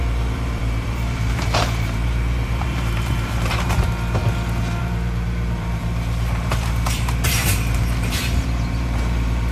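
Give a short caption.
Compact tractor engine running steadily.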